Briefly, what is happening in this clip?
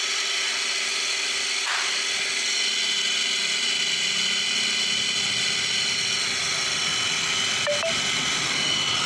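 Small electric motors of a toy RC helicopter spinning its rotors at a steady speed: a steady high-pitched motor whine with rotor buzz.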